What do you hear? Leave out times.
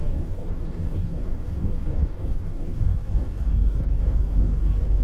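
Steady low rumble of engine and tyre noise heard from inside a moving road vehicle's cab.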